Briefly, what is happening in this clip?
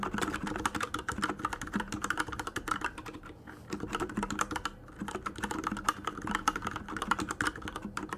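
Typing on a Ducky x Varmilo Miya Pro Sakura mechanical keyboard with Cherry MX Silver linear switches, stock Sakura keycaps and silencing o-rings: keys clacking in a fast, steady stream.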